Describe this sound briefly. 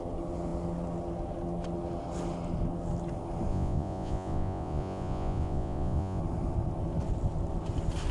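A steady engine drone holding an even pitch, under low wind rumble on the microphone.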